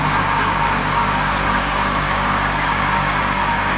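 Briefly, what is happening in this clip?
Kenwood food processor's blender jug running, blending a liquid mix of milk, water and sugar: a short click.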